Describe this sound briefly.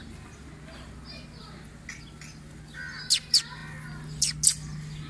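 Bird calls and faint distant voices over a steady low hum.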